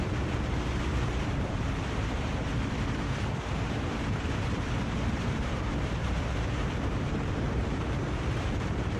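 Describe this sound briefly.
Motorcycle ridden at highway speed, up to about 150 km/h.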